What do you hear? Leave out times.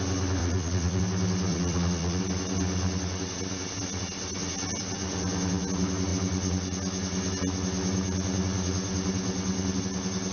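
Ultrasonic cleaning tank running with water flowing through it: a steady electrical hum with a high hiss.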